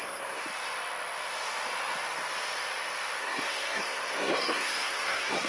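John Deere 8345R tractor's six-cylinder diesel running steadily under load while pulling an S-tine field cultivator through the soil, slowly growing louder as it approaches. A few short, louder thumps come near the end.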